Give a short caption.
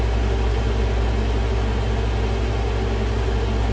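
Steady low mechanical hum with an even faint hiss over it, unchanging throughout.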